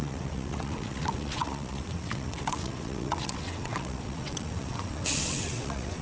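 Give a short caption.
Small rubber handball struck by open hands and bouncing off a concrete wall and court.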